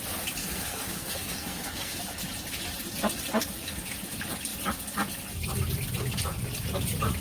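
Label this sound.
knife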